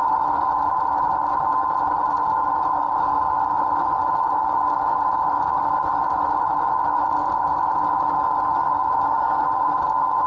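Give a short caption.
Class 07 Ruston & Hornsby diesel shunter running steadily while hauling the train, heard close up from its front buffer beam: a constant loud engine drone with a whine, unchanging throughout.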